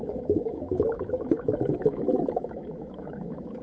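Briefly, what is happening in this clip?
Muffled underwater sound of a river heard from a submerged camera: steady gurgling and churning water, starting with a splash as the camera goes under.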